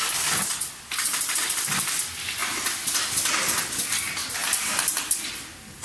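Rustling and crackling of black leather upholstery on a recliner arm as gloved hands work it and pull a wire through. The sound is a dense run of small clicks with short pauses about a second in and near the end.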